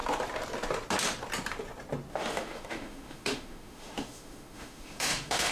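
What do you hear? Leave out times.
Kitchen handling sounds.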